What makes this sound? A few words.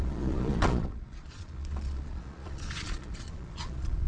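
sliding door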